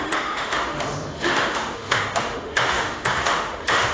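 Table tennis rally: the celluloid ball clicking back and forth off the bats and the table, about three sharp knocks a second.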